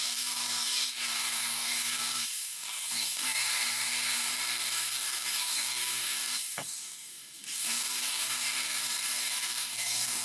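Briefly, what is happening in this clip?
Corded electric drill with a small rotary abrasive wheel running against a speaker cone, scuffing old residue off around the centre where the voice coil mounts. The drill runs with a steady hum in several stretches, stopping and restarting, and is quieter and wavering in pitch in the last part.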